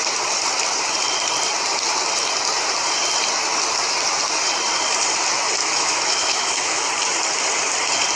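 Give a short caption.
A steady, even hissing noise bed like rain or a train ambience.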